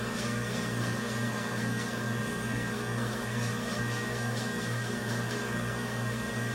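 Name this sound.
electrical hum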